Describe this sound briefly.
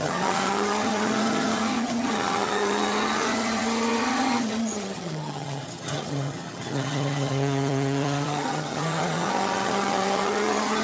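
Opel Corsa rally car engine heard from inside the cabin, revving up hard and falling away again and again as the car accelerates out of corners and slows into them, with deep drops in pitch several times.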